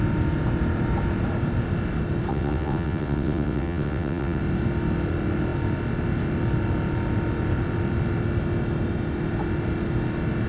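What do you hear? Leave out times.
Airbus A380's Rolls-Royce Trent 900 turbofan engines at high thrust as the aircraft climbs out just after takeoff, heard from inside the cabin over the wing: a steady loud roar with several steady droning fan tones running through it.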